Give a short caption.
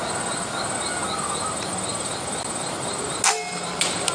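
Rural outdoor ambience under a steady high insect hum.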